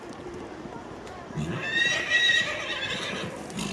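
A horse whinnying: one loud, high call lasting almost two seconds, starting about one and a half seconds in.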